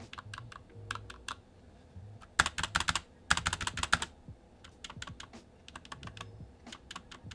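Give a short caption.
Typing on Magicforce Smart 68 mini mechanical keyboards with tactile Gateron Brown switches. The keys clack in irregular runs with short pauses between them, and the boards are typed on in turn.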